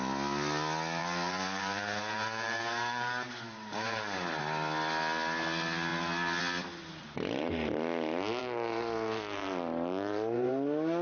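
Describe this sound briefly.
Wankel rotary engines revving up and down, one clip after another.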